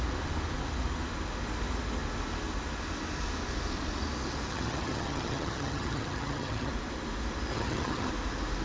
Dešne breg, Maribor, Slovenia - maribor2012 landmark: cona f
June 2012